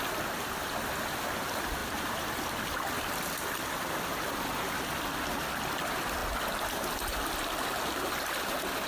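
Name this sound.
stream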